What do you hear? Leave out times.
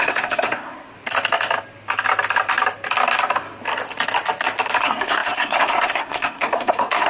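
Fast typing on a Zebronics Max Pro full-size mechanical keyboard: rapid runs of sharp key clicks, broken by several short pauses.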